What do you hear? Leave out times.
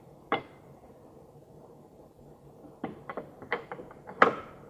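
Brake pads being slid into an AP Racing brake caliper, their hard backing plates clicking and scraping against the caliper body in short clusters of small knocks.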